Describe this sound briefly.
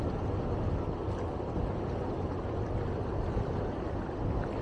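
River tour boat's engine running steadily, with the wash of water along the hull.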